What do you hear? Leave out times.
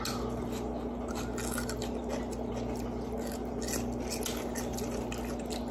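Eating sounds at close range: soft chewing and scattered small clicks and ticks of fingers picking food off a plate, over a faint steady electrical hum.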